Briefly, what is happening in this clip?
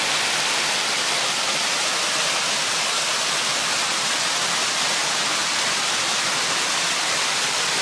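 Small river waterfall rushing steadily over rock ledges into a pool, a constant even hiss of falling water.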